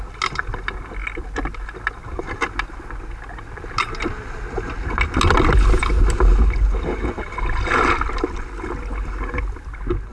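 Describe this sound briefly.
Choppy sea sloshing and slapping against the hull of a capsized Hobie Cat catamaran, with wind buffeting the microphone and scattered sharp knocks.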